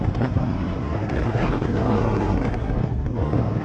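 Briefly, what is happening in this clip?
Wind buffeting the microphone of a motorcycle at highway speed, over the steady low drone of its engine.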